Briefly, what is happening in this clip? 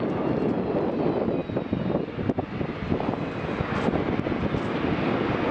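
Jet engines of a Qantas Boeing 737-800 (CFM56-7B turbofans) rolling out on the runway after landing: a steady rushing noise with a faint high whine that slowly falls in pitch.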